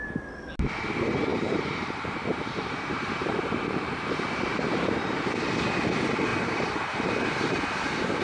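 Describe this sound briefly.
Turbofan engines of an Embraer E195-E2 jet running with a steady roar.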